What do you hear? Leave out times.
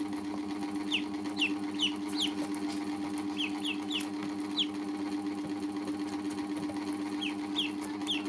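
Ducklings peeping.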